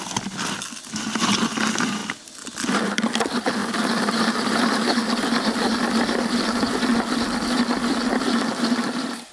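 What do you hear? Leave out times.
Hand-cranked onion chopper turned in several runs, whirring steadily as its blades chop onion inside the plastic bowl. The runs get longer.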